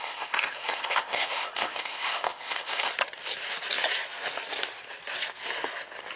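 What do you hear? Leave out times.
A creased sheet of origami paper crinkling and crackling as hands collapse and twist it along its folds. Many small, irregular snaps and rustles run on without a pause.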